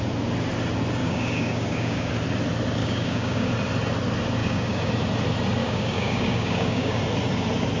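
Steady low mechanical hum of a ventilation or air-conditioning unit running.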